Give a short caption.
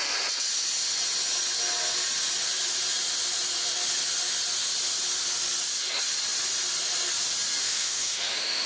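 Handheld electric marble cutter wet-cutting the edge of a marble slab: a continuous high grinding hiss with a motor whine.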